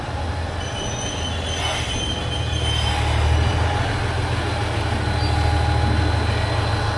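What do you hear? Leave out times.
JR Central HC85 hybrid diesel railcar standing at a station platform, its diesel engine running with a steady low hum.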